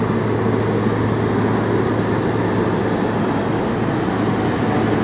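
Steady rumble of an underground subway station with a constant low hum, as a train approaches through the tunnel.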